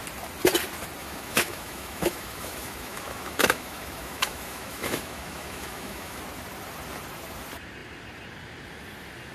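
Camping gear being handled and unpacked: about seven short rustles and knocks in the first five seconds, over a steady rushing of a mountain creek. About eight seconds in, the creek's rush turns duller and a little quieter.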